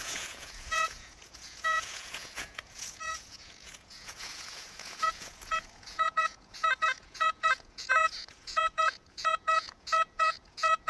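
Metal detector beeping on a buried metal target, a good signal reading about 78 to 80. Short beeps of one steady pitch come a few at a time at first, then from about halfway they repeat quickly, three to four a second.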